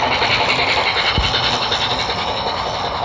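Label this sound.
model train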